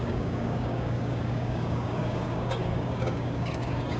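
Steady low hum and rumble of background noise, with a few light clicks and scrapes near the end.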